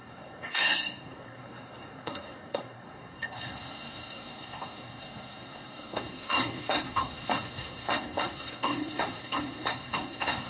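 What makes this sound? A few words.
frying onions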